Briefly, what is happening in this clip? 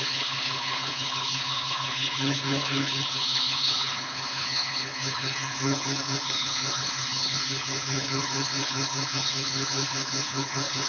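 A 150-watt, 12–24 V mini wood lathe running steadily, its motor and drill chuck spinning a wooden spindle while a hand-held chisel scrapes and shaves the turning wood.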